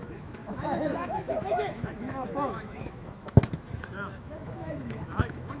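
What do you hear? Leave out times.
Players' voices calling and shouting across an open field.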